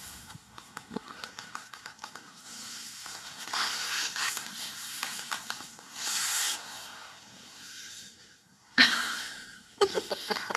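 A cat play-fighting with a person's hand on a wooden floor: paws and fingers tapping, scuffling and scratching on the boards, with breathy noise bursts in the middle and a few short voice-like sounds near the end.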